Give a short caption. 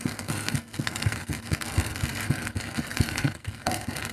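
Batter-coated bread slices shallow-frying in a little oil in a non-stick pan.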